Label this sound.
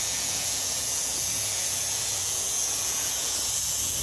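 compressed air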